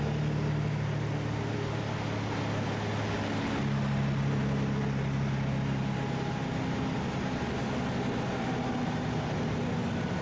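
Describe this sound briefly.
Interior sound of a LiAZ-6213.20 articulated city bus under way: its diesel engine and drivetrain run steadily, the pitch stepping down or up several times as the bus changes speed, with a faint high whine above.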